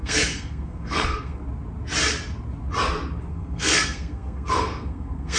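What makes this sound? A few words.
breathing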